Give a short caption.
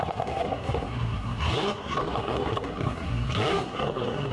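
Twin-turbo V8 of a Porsche 971 Panamera GTS fitted with a catless downpipe and valvetronic cat-back exhaust, blipped repeatedly.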